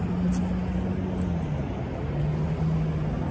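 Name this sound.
engine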